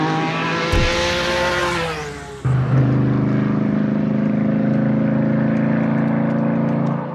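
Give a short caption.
Race car engines at full throttle as cars accelerate up and past one after another. The engine notes climb and fall through the gears, and the sound changes abruptly several times as one clip cuts to the next.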